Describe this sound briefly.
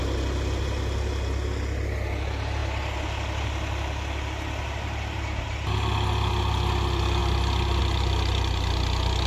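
Al-Ghazi tractor's diesel engine running steadily under load as it drags a rear levelling blade through loose soil.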